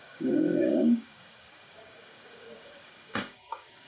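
A short, low-pitched noise lasting under a second, then a sharp click with a smaller one just after it near the end, as a plastic opening tool pries at the laptop keyboard's retaining clips.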